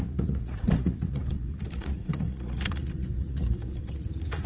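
Wind buffeting the camera microphone in a steady low rumble, with irregular small taps and splashes of water against the kayak hull.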